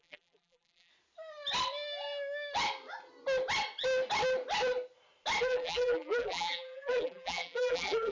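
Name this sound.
dog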